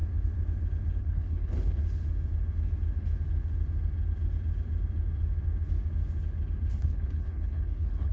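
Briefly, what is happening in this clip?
Steady low rumble of a ship's engines and machinery carried through the hull to the bridge, with a faint steady hum over it.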